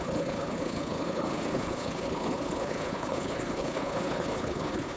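Hyundai HYSC210 scarifier's petrol engine running steadily just after a recoil cold start, with the cartridge raised so it is under no cutting load.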